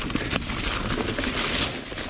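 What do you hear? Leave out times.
Mountain bike riding over a rough dirt singletrack: steady tyre noise on dirt and roots, with frequent rattles and knocks from the bike over the bumps.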